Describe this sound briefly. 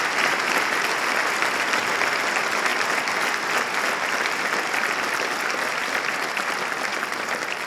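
Large audience applauding steadily in a big hall.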